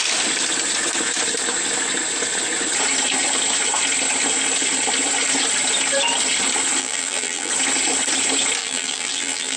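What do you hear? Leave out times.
Water running steadily.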